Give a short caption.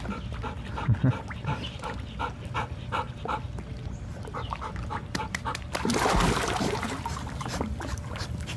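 Black Labrador in a swimming pool whimpering and panting softly.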